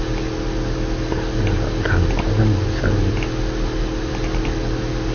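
Steady low electrical hum of a recording setup, with a few faint computer mouse clicks and a brief low murmur in the middle.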